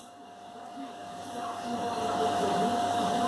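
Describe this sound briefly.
Electric arc welding a small iron piece onto the metal frame of a scale-model motorcycle.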